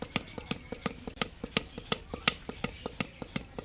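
Wooden paddle beating the wall of an unfired clay pot to shape and thin it: a quick, slightly uneven run of sharp pats, about four or five a second.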